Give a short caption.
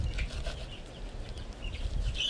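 Birds calling in the background, short chirps and clucks scattered through.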